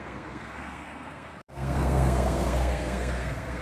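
Road traffic noise. It cuts out abruptly about one and a half seconds in, then comes back louder with a deeper rumble.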